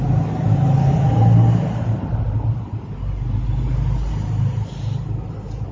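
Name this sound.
cat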